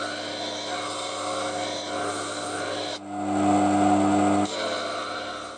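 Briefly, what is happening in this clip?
Steel knife blade ground against the face of a spinning disc grinder.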